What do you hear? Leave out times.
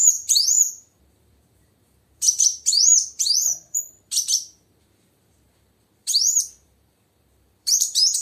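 Female kolibri wulung (a sunbird) calling.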